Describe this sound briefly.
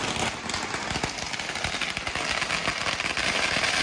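Long strings of firecrackers (bakuchiku) going off on the road in a continuous rapid crackle of bangs.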